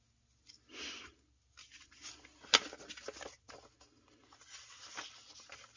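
Sheets of scrapbook paper rustling and sliding as they are handled and turned over, with a sharp tap a little under three seconds in.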